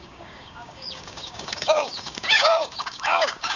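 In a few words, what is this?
chicken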